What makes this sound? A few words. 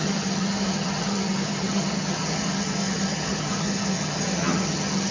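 steam locomotive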